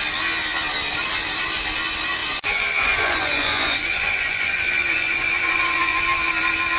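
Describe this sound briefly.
Electric angle grinder with an abrasive disc grinding a steel truck chassis rail, a steady high whine over the scraping of the disc on steel.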